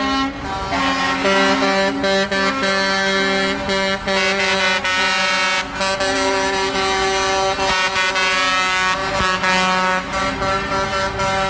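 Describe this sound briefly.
Cement mixer trucks blowing their air horns almost without a break, several horns at different pitches overlapping in long held blasts, over the rumble of the trucks' diesel engines.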